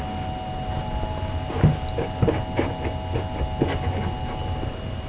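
A steady electrical hum with a string of irregular light taps and clicks through the middle, the loudest about one and a half seconds in.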